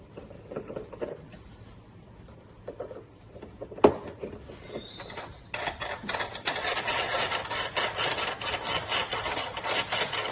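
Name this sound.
rubbing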